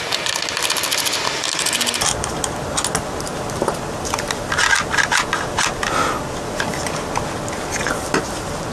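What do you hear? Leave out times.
Plastic clicks and taps from a Lego Technic Hub's battery cover and casing being handled and fitted.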